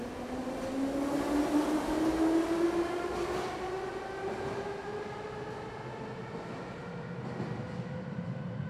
Klovska Metro Station, Kiev, Ukraine
At 107 meters, the deepest underground station in Europe is found in Kiev. However Klovska Station, featured here, is only about 80 meters deep.
Schoeps CCM4Lg & CCM8Lg M/S in modified Rode blimp directly into a Sound Devices 702 recorder.
Edited in Wave Editor on Mac OSx 10.5
13 September 2009